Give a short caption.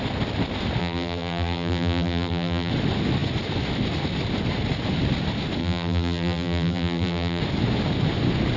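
Loud, steady rush of wind and road noise on a hood-mounted camera of a race car at track speed.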